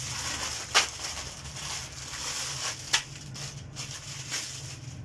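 Clear plastic garment bag crinkling and rustling as folded embroidered fabric is pulled out of it and laid on a counter, with a few sharper crackles of the plastic.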